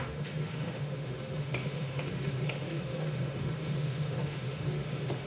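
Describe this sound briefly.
Chef's knife slicing button mushrooms on a wooden cutting board.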